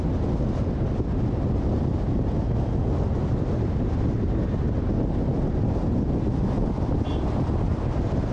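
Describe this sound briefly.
Steady wind rumble on the microphone mixed with road and tyre noise from a car driving at speed.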